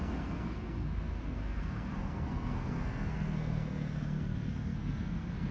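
Steady road traffic on a wet city street: a continuous hiss of tyres on wet tarmac over low engine rumble, with a faint engine hum in the middle.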